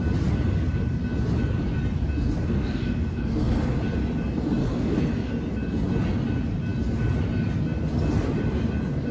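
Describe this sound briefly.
Double-stack intermodal freight cars rolling past at speed: a loud, steady rumble of wheels on rail with repeated clacks as the wheels cross the rail joints. A faint steady high tone sits above the rumble.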